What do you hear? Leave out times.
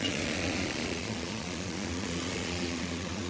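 Heavy diesel trucks and other traffic on a steep mountain hairpin road, engines running with a steady low drone; a motorcycle and a van pass among the trucks.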